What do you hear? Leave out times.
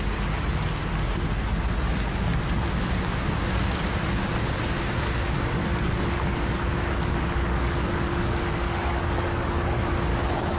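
Steady outdoor noise of light rain with wind buffeting the microphone, and a faint steady hum underneath.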